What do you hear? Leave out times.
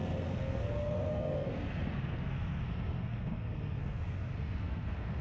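Motorcycle engine heard from on board under way.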